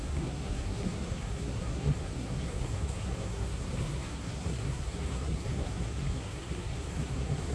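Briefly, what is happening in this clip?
Heavy rain pouring steadily, heard through a mobile phone's microphone, with a continuous low rumble underneath.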